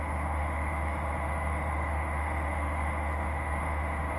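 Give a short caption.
Single-engine light aircraft's engine and propeller running steadily at constant pitch in level flight, heard inside the cabin.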